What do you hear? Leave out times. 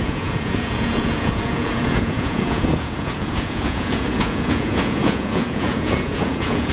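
Freight cars rolling past close by: a steady low rumble of wheels on rail.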